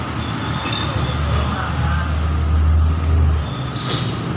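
Street traffic: a passing motor vehicle's low engine rumble swells from about a second in, dips briefly near the end, then returns. A light clink sounds about a second in.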